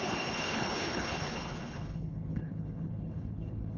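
Jet aircraft noise on the airport apron: a loud hiss with several steady high-pitched whining tones. About two seconds in it cuts off abruptly to the low, steady rumble of a car on the road, heard from inside the car.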